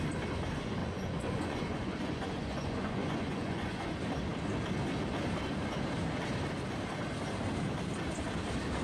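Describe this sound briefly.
Freight train cars rolling past, their wheels clattering steadily over the rail joints.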